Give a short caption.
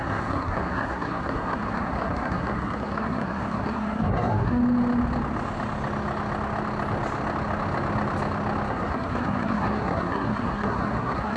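Scania R620 truck's V8 engine running steadily under load, driving the hook-lift hydraulics with a steady hum as the container is lowered off the truck.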